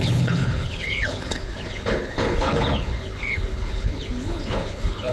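Domestic hens clucking and chicks peeping in scattered short calls.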